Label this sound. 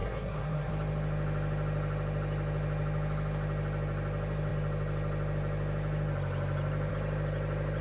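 car engine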